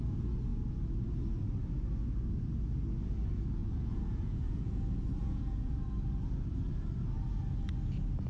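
Wind buffeting the camera's microphone, a steady low rumble.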